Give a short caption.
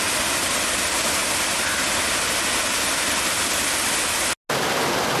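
Water rushing steadily over low, wide waterfall cascades, a constant even noise of falling and churning water.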